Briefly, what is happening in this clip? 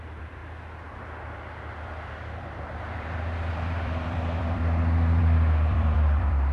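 A motor vehicle's low, steady engine drone.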